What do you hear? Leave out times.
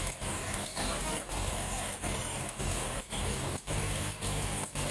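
Toyota forklift engine running under load as it lifts and positions a large log.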